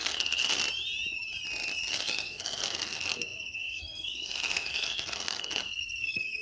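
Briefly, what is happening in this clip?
A barrage of whistling fireworks: many high whistles overlapping and warbling up and down without a break, with crackling pops throughout.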